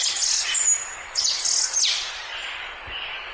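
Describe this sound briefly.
Birds chirping and calling over a steady hiss.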